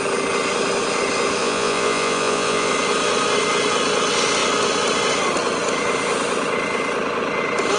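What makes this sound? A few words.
RC truck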